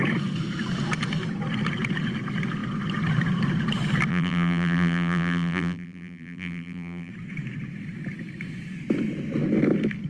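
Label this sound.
boat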